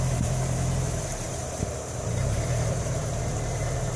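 Subaru Legacy GT's flat-four engine running at low revs as the car wades slowly through flood water; the engine note eases off about a second in and picks up again about two seconds later.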